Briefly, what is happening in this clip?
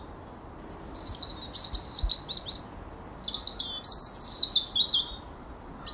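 Songbird singing a steady run of short, high phrases of chirps and whistled sweeps, one after another with short gaps.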